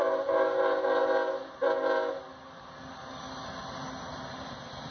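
Norfolk Southern diesel locomotive's air horn sounding a chord of several tones: one long blast, then a short one. After that the locomotives run past steadily.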